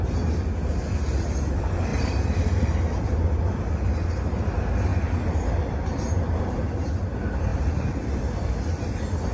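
Intermodal freight cars carrying trailers and containers rolling past: a steady, loud rumble of steel wheels on the rails.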